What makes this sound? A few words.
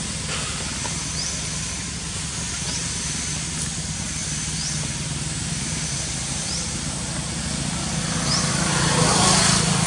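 traffic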